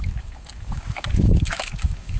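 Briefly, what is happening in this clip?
Hands digging and squelching in wet mud, with short splashes of muddy water as a catfish is grabbed and pulled out.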